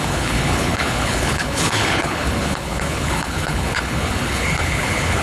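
Fork clicking and scraping against a plate while palabok noodles are mixed: a string of sharp, irregular clicks with a short scrape about two seconds in.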